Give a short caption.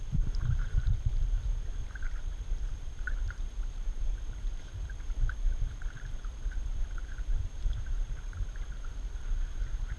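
Kayak being paddled along a calm creek: quiet paddle strokes and drips over a steady low rumble on the bow-mounted camera's microphone.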